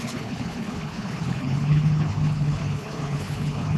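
A low, steady engine hum over background hiss, growing louder about a second in.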